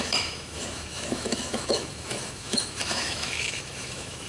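Metal fork stirring dry sugar, flour and salt in a glass bowl: a few light, irregular clinks of the fork against the glass, with a gritty scraping of the granules about three seconds in.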